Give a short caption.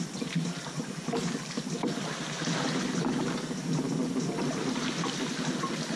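Kayak being paddled through water: paddle strokes with splashes and many small knocks and drips.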